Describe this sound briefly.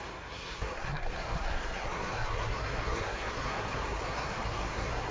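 Südostbahn Traverso electric multiple unit (a Stadler Flirt) running across a stone-arched viaduct, heard from a distance as a steady, low rumbling noise that swells and fades a few times.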